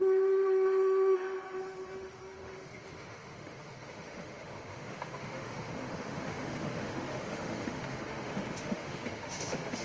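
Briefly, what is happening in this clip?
Harz narrow-gauge steam locomotive sounding its whistle.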